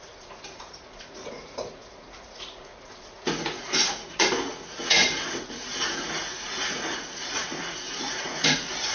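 A metal ladle scooping in a large stainless-steel pot: several sharp clinks against the pot, the loudest a little past midway, with liquid sloshing between them.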